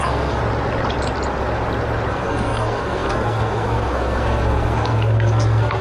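River current flowing steadily, with faint scattered water ticks and a low rumble that grows louder about four and a half seconds in.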